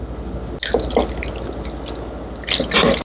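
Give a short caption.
Fork working through a bowl of cooked pasta shells and broccoli: moist squishing and scraping in several short bursts.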